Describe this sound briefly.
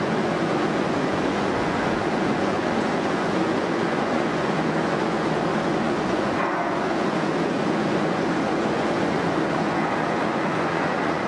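Hurricane wind and rain heard through a diner's window: a loud, steady rush with a low hum beneath it.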